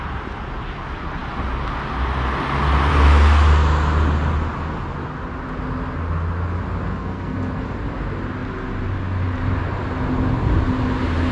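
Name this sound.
car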